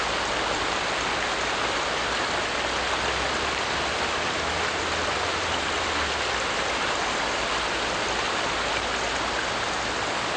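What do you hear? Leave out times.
Shallow, fast-flowing rocky mountain river rushing steadily over stones.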